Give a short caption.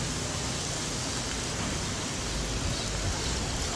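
Wind outdoors, a steady rushing hiss with uneven low rumbles as gusts buffet the microphone.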